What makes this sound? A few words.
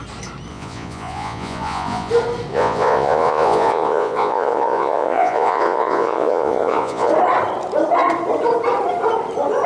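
dog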